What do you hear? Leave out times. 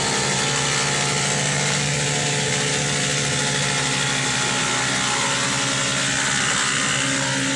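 Motorcycle-tricycle engine running steadily under a broad hiss.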